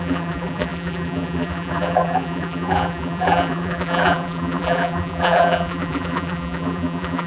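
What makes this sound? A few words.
magnetic wheel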